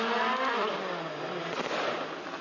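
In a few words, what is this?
rally car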